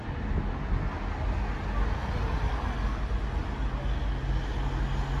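Steady road traffic noise with wind buffeting the microphone. An engine hum from a passing vehicle comes in about halfway through.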